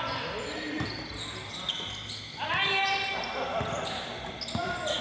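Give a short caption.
Basketball being bounced and shot during a pickup game, the ball thudding on the hard court now and then, with players calling out and talking throughout.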